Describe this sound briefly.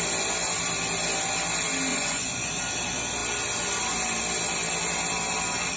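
A 3/4 hp, 3450 rpm bench grinder running steadily, with the small steel jaw parts of a pipe wrench held against its wheel. The sound shifts a few times as the part is pressed to the wheel and taken away.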